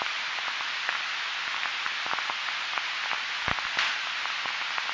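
Steady hiss of a faint smartphone recording, with irregular crackles and clicks scattered through it and a sharper pop about three and a half seconds in.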